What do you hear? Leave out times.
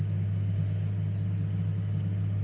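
Steady low drone of a farm vehicle's engine and drivetrain heard from inside the cab while driving, with a faint higher hum above it.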